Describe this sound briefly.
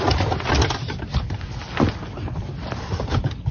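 Rustling and soft knocks of a folding foam sleeping mat being handled and laid down in a small van's cargo space.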